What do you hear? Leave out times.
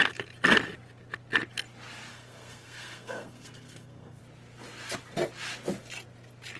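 Handling noise under a tractor: irregular clinks, knocks and scrapes as the camera is moved and hands work at the underside, over a faint low steady hum.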